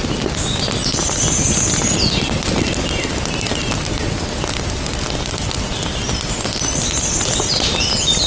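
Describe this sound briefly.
Food sizzling in a frying pan set on an open campfire, with sharp pops and crackles throughout.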